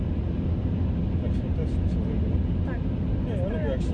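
Steady low road and engine rumble heard inside a moving car's cabin. A voice starts speaking near the end.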